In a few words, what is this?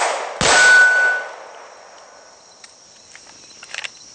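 pistol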